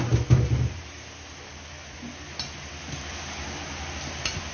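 A brief cluster of knocks and thumps in the first second as things are handled at the table by the steel mixing bowl of mashed tofu, then low room noise with a couple of faint clicks.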